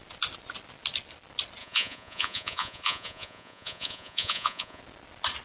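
Typing on a computer keyboard: a run of quick, irregular key clicks, with two louder strokes near the end.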